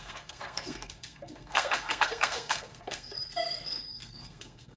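A dachshund's claws scratching rapidly at a doormat in quick bursts of strokes, with a brief thin high whimper about three and a half seconds in. The sound cuts off abruptly near the end.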